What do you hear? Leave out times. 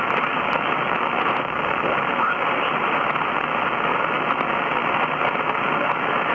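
Static hiss from a Grundig Satellit 800 Millennium shortwave receiver's speaker as it is tuned up through the 75-metre ham band in sideband mode, between stations.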